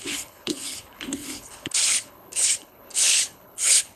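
Vegetable peeler scraping the skin off a white radish (daikon) in short strokes. From about halfway through, the radish is grated on a metal grater in louder, regular rasping strokes, a little under two a second.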